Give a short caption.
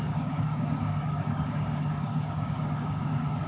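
Steady machinery hum inside a tower crane's operator cab: a low, even drone with a fainter higher whine, unchanging throughout.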